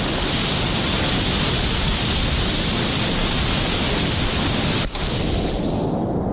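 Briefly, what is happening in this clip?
Loud, steady rush of whitewater rapids heard close up.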